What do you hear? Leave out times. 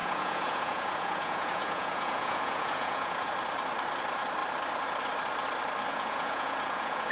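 Fire engine's diesel engine idling steadily: an even, unchanging engine hum.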